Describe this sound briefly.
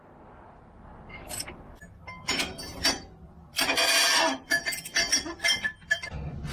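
Metal tools being worked at a Polaris RZR 1000's primary clutch.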